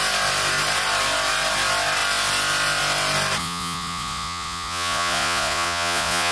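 Electric bench motor spinning a small cloth buffing wheel while a brass fitting is pressed against it with polishing paste: a steady motor hum under a rubbing noise. Near the middle the rubbing stops for about a second as the piece is lifted off the wheel, leaving only the motor running, then resumes.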